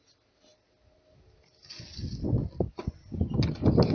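Dry sand being poured and spread into a plastic-lined basket, a rough, irregular rustling with the plastic lining crinkling. It starts about halfway in after a quiet start and grows louder toward the end.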